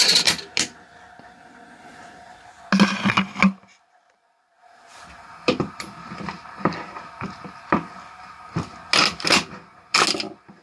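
Shotgun shells being pushed one after another into the tube magazine of a Maverick 88 12-gauge pump shotgun: clusters of sharp metallic clicks and clacks as each shell passes the shell stop and lifter, the loudest near the end.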